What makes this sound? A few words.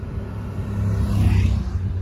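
motor vehicle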